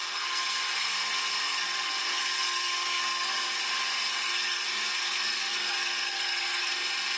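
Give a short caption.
Milling machine face-milling a metal contact surface: a face-mill cutter spinning and cutting at a steady pace, heard as an even high-pitched whine and hiss.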